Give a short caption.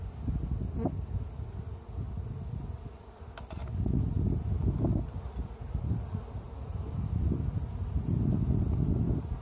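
Honeybee colony buzzing over an open hive, the hum rising and falling in loudness. A few sharp clicks of the wooden frames and hive tool knock through it as a frame is lifted out.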